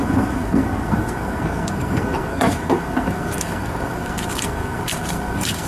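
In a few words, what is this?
rebar tie wire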